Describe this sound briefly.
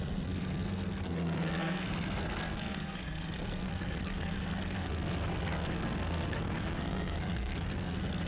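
Gaui 330XS electric quadcopter's motors and propellers buzzing loudly and steadily, heard from the camera on board in flight. The pitch of the hum steps up and down slightly as the throttle changes.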